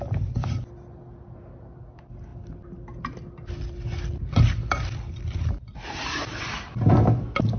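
A wooden spatula stirs and scrapes quartered fingerling potatoes and chopped herbs in a ceramic bowl, then goes quiet for a few seconds. Near the end come louder scraping and tumbling sounds as the potatoes are pushed out of the bowl onto a baking tray.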